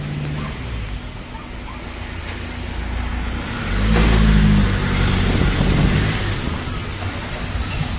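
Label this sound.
car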